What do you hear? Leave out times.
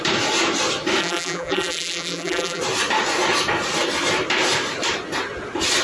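Chalk scratching across a chalkboard in short, irregular strokes as words are written out.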